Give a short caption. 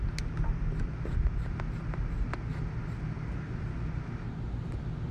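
A few clicks and knocks as a camera is handled and set onto its stand, over a steady low hum that runs throughout.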